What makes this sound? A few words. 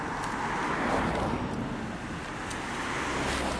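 car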